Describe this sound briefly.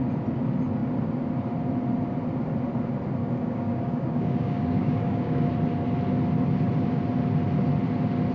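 Combine harvester running, heard from inside its cab: a steady machine drone with a constant whine held over it.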